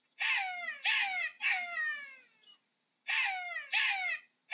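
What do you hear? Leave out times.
Jackal calling in repeated bouts, each bout a quick run of four or five high yelps that each fall steeply in pitch.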